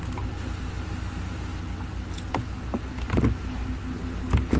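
A steady low electrical hum with a few sharp clicks, the first about halfway and two more near the end: mouse clicks advancing a computer slide show to its end screen.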